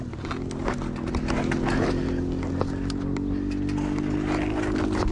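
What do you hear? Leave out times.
Shoes scuffing and stepping on loose rock and dirt while a mountain bike knocks and clicks as it is walked down a steep rocky trail. A few sharper knocks stand out, and a steady low hum runs underneath.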